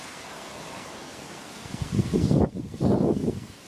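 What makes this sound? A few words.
wind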